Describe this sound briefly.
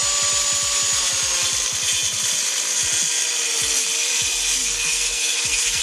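Black+Decker G650-IN 650 W angle grinder with a toothed wood-cutting disc, sawing into a block of wood. Its high motor whine sags in pitch each time the blade bogs down in the cut.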